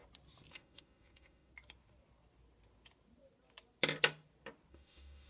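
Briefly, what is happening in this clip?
Pens being handled on paper: light scratches and taps of a highlighter.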